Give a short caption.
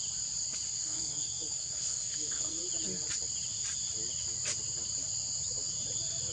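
Forest insects, crickets or cicadas, droning steadily in two high bands.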